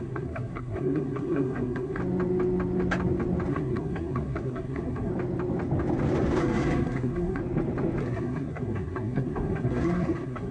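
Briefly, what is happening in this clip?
Diesel engine of a BB 67400-class locomotive running steadily, heard from inside its cab, with wheels clicking over rail joints and points as it rolls slowly.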